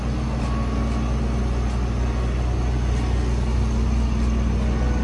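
Steady low rumble of motor-vehicle engines on a city street, a constant hum with no breaks.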